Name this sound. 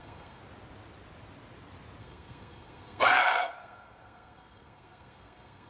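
muntjac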